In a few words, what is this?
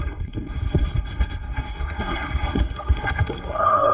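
cat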